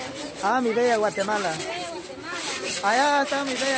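Several people talking close by, in lively back-and-forth chatter, with someone calling out a name.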